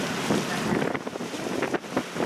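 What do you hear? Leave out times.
Sightseeing boat under way: a steady low engine hum under the rush of water.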